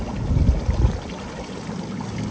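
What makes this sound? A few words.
wind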